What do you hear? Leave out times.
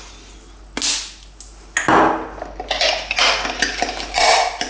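Metal spoon beating egg mixture in a small glass bowl: a fast run of clinking, scraping strokes against the glass.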